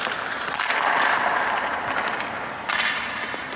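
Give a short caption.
Ice hockey shooting drill: a run of sharp knocks as a stick strikes pucks and pucks hit the goalie.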